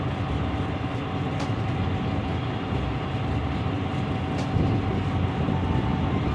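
Tailgate latch air cylinder and its solenoid valve firing on a dump truck: a loud rush of compressed air hissing for about a second near the end, as the cylinder strokes out to work the latch, over the steady low rumble of the truck.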